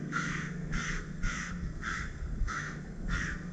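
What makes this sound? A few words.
crow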